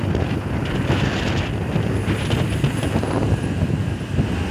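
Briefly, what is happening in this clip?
Steady rush of wind on the microphone mixed with road noise from a moving vehicle.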